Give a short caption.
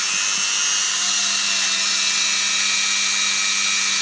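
Dremel rotary tool running at high speed, its small bit grinding on the steel of a hollow hex socket.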